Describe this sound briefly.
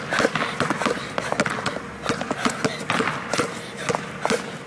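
Basketball being dribbled hard and fast on an indoor court floor.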